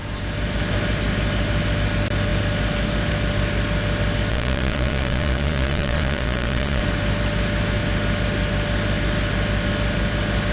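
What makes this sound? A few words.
machine hum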